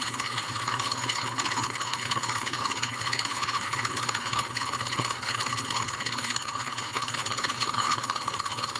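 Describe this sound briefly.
1920s Wade bench lathe running steadily under belt drive from its electric motor.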